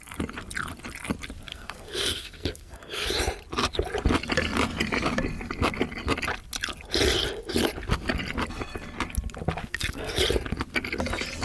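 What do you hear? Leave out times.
Close-miked eating: chewing and slurping spoonfuls of ramyeon soup with rice and sausage slices, with small clicks of the spoon against the bowl and louder slurps a few times.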